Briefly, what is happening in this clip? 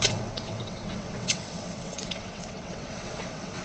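Someone eating a grilled chicken wing: wet, squishy mouth sounds with about five sharp smacks spread out over a steady low hum.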